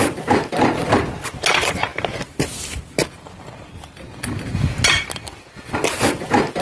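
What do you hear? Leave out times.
Large bolt cutters cutting short lengths of steel rod and ribbed rebar: a series of sharp metallic snaps at irregular intervals, one for each cut. Between the snaps come metallic clinks as the jaws are reset and cut pieces fall onto paving stones.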